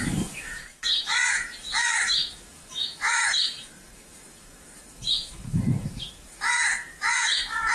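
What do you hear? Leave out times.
Crows cawing repeatedly: short calls in quick groups of two or three.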